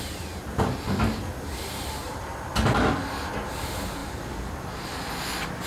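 A few knocks: two light ones about half a second in, then one louder thump about two and a half seconds in.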